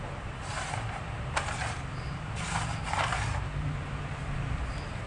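Xiangqi pieces sliding and scraping across a folding board in a few short rustles, then one sharp click of a piece set down near the end, over a low steady hum.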